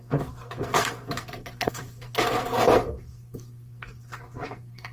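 Clicks and knocks of a hard-plastic RC stunt truck and its body shell being handled on a tabletop. The loudest knock comes about two and a half seconds in.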